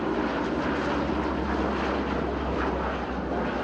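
Lockheed C-130 Hercules passing low, its four Allison T56 turboprop engines running with a steady, unbroken noise over a low hum.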